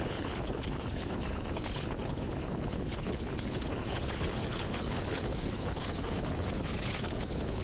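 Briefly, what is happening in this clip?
Wind on the microphone over a 2006 Ford Mustang's 4.0 L V6, breathing through headers and a Magnaflow exhaust.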